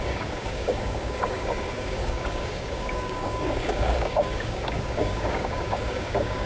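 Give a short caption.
Kayak rocking on open sea: a low, steady rumble of water and wind against the hull and microphone.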